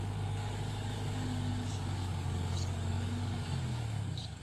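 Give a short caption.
Case 580K backhoe loader's diesel engine working, its note rising and falling in repeated cycles as it works.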